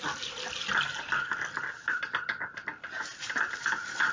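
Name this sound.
water tap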